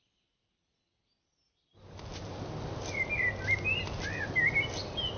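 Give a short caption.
Birds chirping in short clustered bursts over a steady hiss of outdoor background noise.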